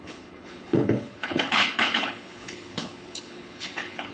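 Handling noises: a thump about a second in, a short clatter, then a few light clicks, over a faint steady hum.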